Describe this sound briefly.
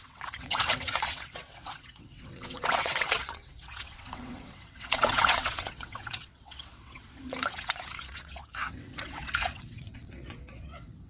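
Watery pig-feed mash being stirred by hand and scooped with a steel bowl in a large pot: irregular sloshing and splashing, with several louder splashes as the mash is lifted and dropped back.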